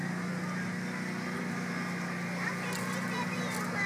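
A steady low mechanical hum that holds level throughout, with faint voices in the background.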